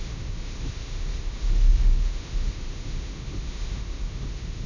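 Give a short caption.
Heavy rain falling on a moving car, heard from inside the cabin.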